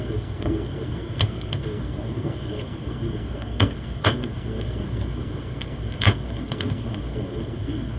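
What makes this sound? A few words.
computer keyboard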